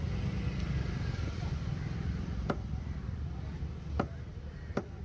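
Heavy cleaver chopping tuna on a wooden log chopping block: three sharp chops in the second half, about a second apart. Under them runs a steady low rumble of road traffic.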